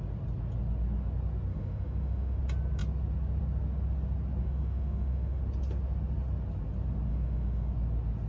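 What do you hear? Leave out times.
Electric train running through a long rock tunnel, heard from the driver's cab: a steady low rumble of wheels on rail with scattered faint clicks.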